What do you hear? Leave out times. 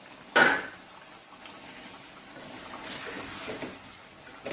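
Wooden spatula stirring chicken pieces in thick simmering gravy in an aluminium pot, scraping and knocking against the metal.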